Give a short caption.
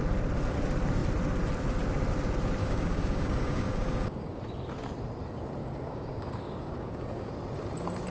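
Harbour ambience.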